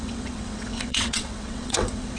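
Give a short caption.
Scissors snipping through a cooked lobster's leg shell.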